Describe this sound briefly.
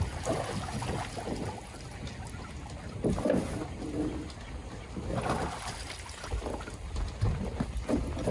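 Cast net being thrown from a boat and hauled back in by its rope.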